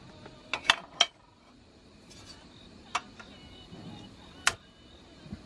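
Round grill pan set down on a portable butane camping stove: a cluster of sharp metal clanks about half a second in, then single clicks near three and four seconds in, the last as the burner is lit. Crickets chirp steadily throughout.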